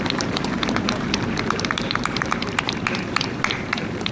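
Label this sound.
applause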